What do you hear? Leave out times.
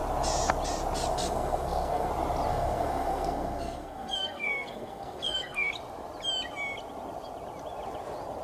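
Wild birds chirping and calling in dry bush over a steady background drone.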